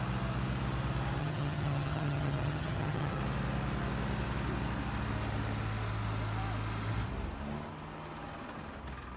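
Tractor diesel engine running hard with a steady note while it tries to drag its sand-laden trolley out of deep sand. About seven and a half seconds in, the revs drop and the engine settles to a quieter, lower running note.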